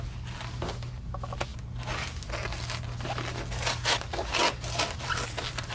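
Plastic poly mailer being slit open with a pocket knife and handled: a run of short crinkling, tearing rustles, the loudest a little after four seconds in.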